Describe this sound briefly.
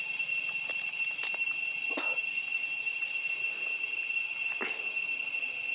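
A steady, high-pitched chorus of insects buzzing in the forest, with a few short clicks and rustles scattered through it, about five in all.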